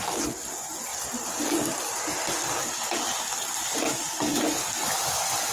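A ladle stirring banana flower into a hot masala gravy in a kadai. The gravy sizzles steadily, and the ladle knocks and scrapes against the pan a few times.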